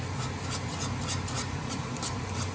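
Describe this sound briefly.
A metal wire whisk stirring thick cheese sauce in a saucepan, scraping and clicking against the pan.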